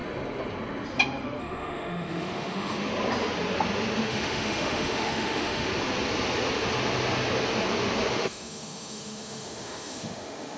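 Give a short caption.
Automated warehouse conveyor machinery running as it carries bicycles on overhead hooks: steady mechanical hum and hiss with a sharp click early on, changing abruptly at several edits.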